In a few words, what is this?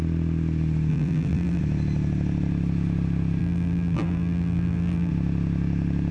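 car engine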